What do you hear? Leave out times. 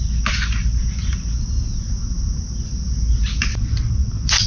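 Steady high-pitched insect chorus with a low rumble beneath it, broken by a few sharp clicks or knocks.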